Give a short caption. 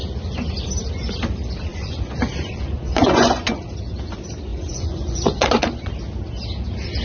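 A few sharp knocks and clatters of mower parts being handled.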